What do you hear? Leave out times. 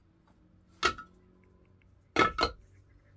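Hollow fired-clay bricks clinking as they are set down against one another along the top of a wall: five sharp knocks with a short ringing tail.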